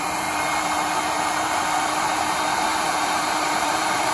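Electric heat gun blowing steadily, a fan hiss with a faint low steady hum, as it shrinks non-adhesive heat-shrink tubing over a crimped female spade terminal.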